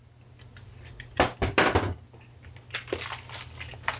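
Hands handling and unwrapping a small cardboard product box: crinkling of plastic wrap and tapping of cardboard, with a cluster of sharp clicks about one and a half to two seconds in, over a steady low hum.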